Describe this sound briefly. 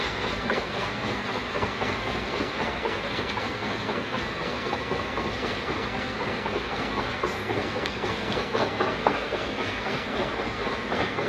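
Passenger train running along the track, heard from an open coach doorway: steady running noise of wheels on rails and rushing air, with a few sharper knocks in the later half.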